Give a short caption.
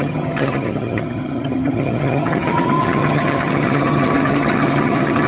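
Brother sewing machine's motor driving the bobbin winder, winding thread onto a bobbin.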